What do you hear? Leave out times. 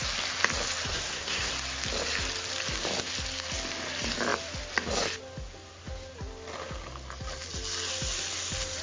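Hot oil sizzling in an iron kadai as sliced garlic and green chillies fry, stirred with a wooden spatula that scrapes and clicks against the pan.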